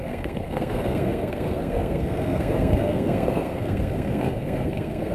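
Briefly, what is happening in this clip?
Wind rushing over the microphone of a skier's camera, together with skis scraping over groomed snow, during a fast downhill run.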